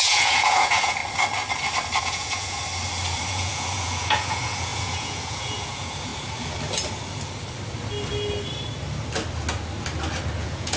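Milk poured into a hot stainless steel pan on a gas stove, sizzling loudly as it lands, then settling into a steady sizzle and hiss as it heats. A few light clicks come through later on.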